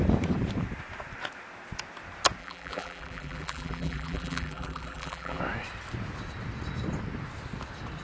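Wind buffeting the microphone in uneven gusts, with scattered clicks and knocks from the handheld camera and footsteps on grass, one sharp click about two and a half seconds in.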